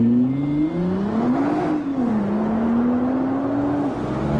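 Nissan GT-R's twin-turbo V6 accelerating hard, its note climbing, dropping back at a gear change about two seconds in, then holding steady in the next gear. The engine note changes again near the end.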